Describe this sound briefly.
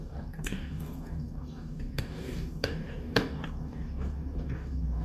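Close-up chewing and biting of breaded chicken cutlet and rice, with wet mouth sounds. Scattered sharp clicks and scrapes come from the metal fork against the plastic food tub.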